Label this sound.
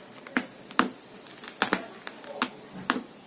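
cat claws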